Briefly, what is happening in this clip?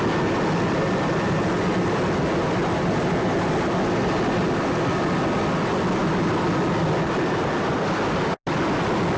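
Helicopter turbine engines and rotor running loud and steady in a hover, heard from inside the cabin at the open door.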